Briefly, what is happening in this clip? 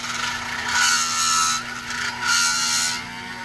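High-speed pencil die grinder with a small burr grinding aluminum filler poured into the EGR passages of an Oldsmobile 350 cast-iron cylinder head.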